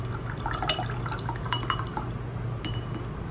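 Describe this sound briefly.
A paintbrush rinsed in a glass jar of water.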